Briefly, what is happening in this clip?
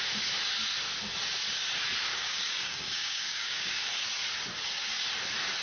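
LMS Princess Royal class 4-6-2 steam locomotive starting away with its cylinder drain cocks open: a loud, steady hiss of escaping steam.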